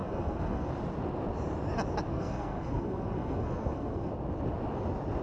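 Wind buffeting a GoPro Hero 3's microphone, a steady low rush of noise, with two short clicks about two seconds in.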